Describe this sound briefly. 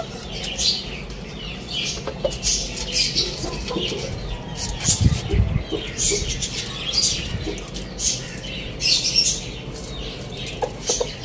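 Young roosters clucking, with scattered light taps and scratches.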